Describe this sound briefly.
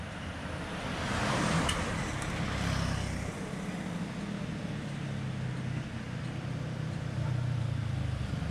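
Motorcycle engine running.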